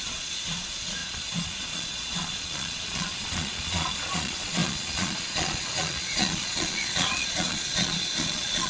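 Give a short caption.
Steam locomotive approaching at work: a run of exhaust chuffs with steam hiss, growing steadily louder as it nears.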